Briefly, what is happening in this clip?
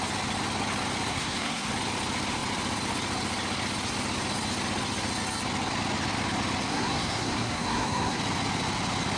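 Large vertical band saw running steadily as a plank is pushed through it and ripped lengthwise, a loud machine noise that holds level without a break.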